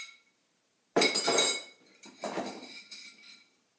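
A spoon clinking against a small ceramic bowl, with two longer, louder scraping clatters about one and two seconds in, and another light clink near the end.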